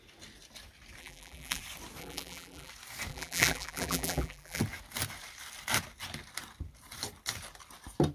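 Crisp leaves and stems of a hydroponic Danstar crisphead lettuce crackling and snapping as a kitchen knife cuts the head free at its base and the hand pulls it loose: an irregular run of sharp crunches and crinkles that stops near the end. The crackle is the sign of fresh, crisp leaves.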